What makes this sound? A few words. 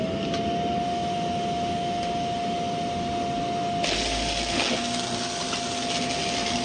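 vacuum cleaner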